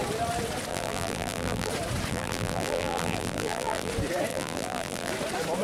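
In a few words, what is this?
starting horn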